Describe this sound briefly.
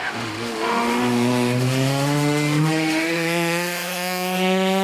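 Rally car engines at full throttle on a special stage, one car after another: each climbs in pitch through the revs and drops back sharply at every gear change.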